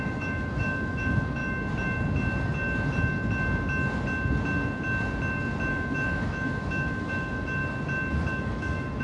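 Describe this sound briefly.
Freight train of autorack cars rolling steadily through a grade crossing: continuous rumble and clatter of wheels on rail. Steady high ringing tones from the crossing signals' warning bell run over it.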